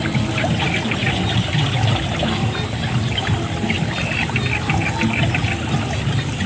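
Muddy water pouring and splashing steadily into a pool, with a constant gushing and bubbling.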